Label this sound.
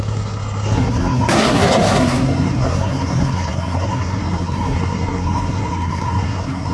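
engine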